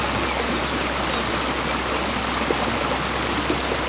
Soundscapes > Nature
20250519 12h46 Albi - Lechappee vert - Concrete cubes (near cemetery level)
Subject : Date : 2025 05/May 19 around 13h Location : Albi 81000 Tarn Occitanie France Weather : Hardware : Zoom H2n on a "gooseneck/clamp" combo for action cams. Processing : Trim and normalised.